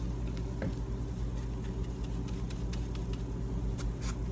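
A steady low hum with a faint click about half a second in, then, near the end, a quick run of short scratchy paintbrush strokes across the purse's glittered surface.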